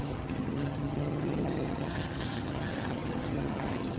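Steady low rumble of background room noise with a faint hum.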